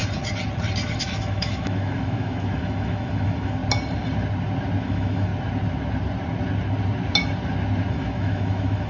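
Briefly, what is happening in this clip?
Metal spoon clinking and scraping against a stainless steel frying pan as caper sauce is spooned out, in clusters of light clicks over a steady low hum.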